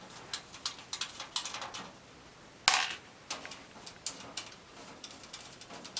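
Irregular sharp metallic clicks and taps from handling the screws on the back of a desktop computer's sheet-metal case, with one louder clack about three seconds in.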